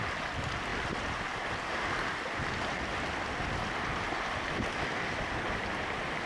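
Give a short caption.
Small Lake Superior waves lapping and washing against a rocky shoreline, a steady watery hiss with a couple of faint knocks.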